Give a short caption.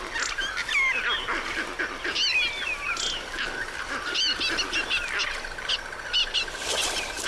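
Many animals, mostly birds, giving overlapping alarm calls: a dense run of short squawks and chatter.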